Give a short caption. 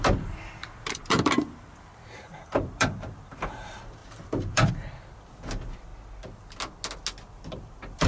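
Screwdriver prying and scraping at a hardened, crumbling window-run seal in a 1985 Ford F-150's door-glass channel: irregular sharp clicks and scrapes as the brittle seal cracks and breaks out of the metal track.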